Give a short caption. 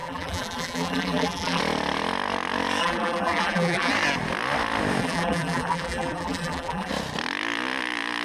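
Dirt bike engine heard from the rider's own motocross bike, revving up and down as the throttle opens and closes through turns and jumps.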